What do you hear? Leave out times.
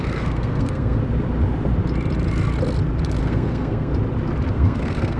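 Boat engine running steadily at a low rumble, with wind buffeting the microphone and water noise around the hull.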